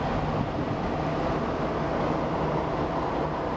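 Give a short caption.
KiHa 47–based diesel railcar standing at the platform with its engine idling: a steady machinery rumble with a constant hum.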